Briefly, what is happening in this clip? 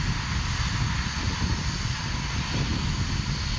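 Two-seat Mirage 2000 fighter's single SNECMA M53 turbofan running steadily on the ground: a continuous high jet whine over a low rumble.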